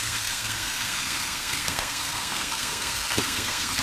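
Battery-powered Trackmaster toy trains running on plastic track: a steady whirring hiss from their small motors and wheels, with a few faint clicks.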